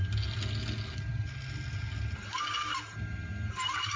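Stepper motors of a Mostly Printed CNC pen plotter whining in two short bursts as the head moves, about two and a half and four seconds in. Each burst rises in pitch as the motors speed up and falls as they stop, over a steady low hum.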